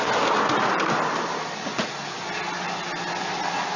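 Handling noise from a handheld camera being carried: a brief scraping rustle with light knocks about a second in, a single click at about two seconds, over faint room hiss.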